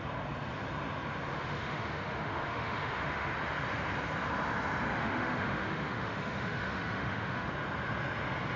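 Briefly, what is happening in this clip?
Twin turbofan engines of an Embraer E190 regional jet running at low power as it taxis past: a steady jet rush with a faint high whine.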